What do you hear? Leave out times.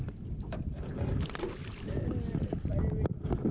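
Wind buffeting the microphone and water splashing as a fish is netted with a landing net beside a small boat. A few sharp knocks and splashes stand out.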